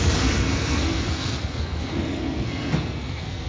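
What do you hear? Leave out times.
A level-crossing warning bell rings in a steady repeating beat as a freight train approaches.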